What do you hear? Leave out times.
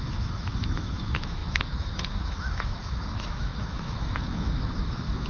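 A cat eating wet food from a stainless steel tray, with small wet chewing and licking clicks.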